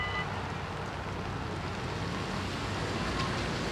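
Dutch level-crossing bell ringing rapidly, cutting off about half a second in, then a steady hiss of rain.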